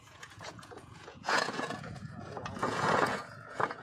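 Clay roof tiles clicking and knocking as they are handled, with two louder rasping scrapes about a second apart near the middle.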